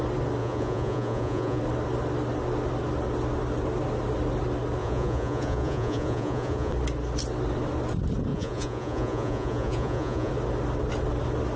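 A steady low hum, with a few faint clicks and taps of tweezers and thread against the metal of an overlock machine as its looper is threaded by hand.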